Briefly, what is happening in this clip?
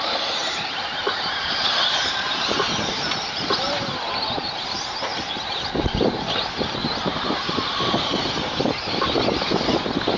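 Electric RC stadium trucks racing on a dirt track: high motor whines rising and falling as they speed past, over a steady rushing noise, with a few sharp knocks.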